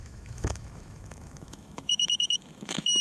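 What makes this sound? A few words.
drone buzzer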